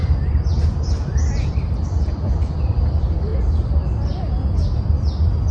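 Wild birds chirping, with many short high calls that fall in pitch, several a second. Under them runs a steady low rumble of wind on the microphone.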